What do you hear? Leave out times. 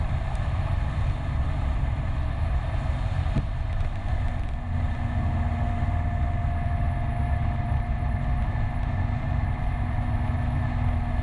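Kymco Citycom S 300i scooter's single-cylinder engine running at a steady cruising speed while riding, with a steady hum and a heavy low rumble of road and wind noise on the scooter-mounted camera.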